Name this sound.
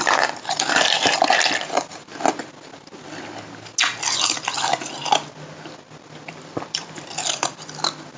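ice chewing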